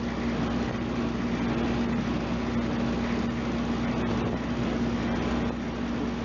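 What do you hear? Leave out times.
Engine of a small works locomotive running at a steady pitch as it moves a train of wagons loaded with rails along a light railway, with the rolling noise of the wagons on the track.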